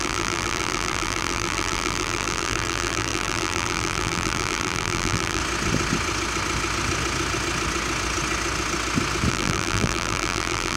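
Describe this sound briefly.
Car engine idling steadily at a closed level crossing, with the crossing's warning bells ringing without a break.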